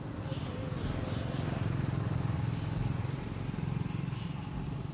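A motor vehicle passing by, its low engine rumble swelling to a peak in the middle and then easing off.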